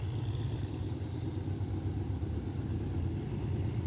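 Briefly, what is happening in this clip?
GE diesel-electric locomotive running past at low speed with a steady engine drone.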